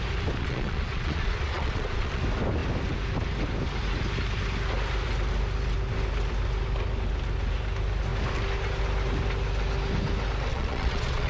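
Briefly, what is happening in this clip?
Massey Ferguson 135's 2.5-litre three-cylinder Perkins diesel engine running steadily with a diesel knock, heard close up while the tractor pulls a two-furrow mounted plough.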